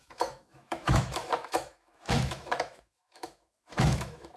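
STIHL MS311 chainsaw's recoil starter pulled several times in quick succession, three of the pulls strong, with the decompression valve closed: the cord rattles out and the engine turns over against full compression. It does not start.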